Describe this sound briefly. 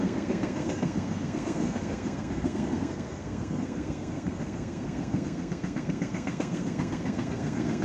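BNSF mixed freight train's boxcars and tank cars rolling past steadily: continuous noise of steel wheels on rail, with rapid clicks as the wheels cross rail joints.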